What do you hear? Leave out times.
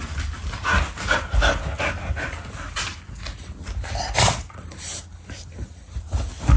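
Dog panting.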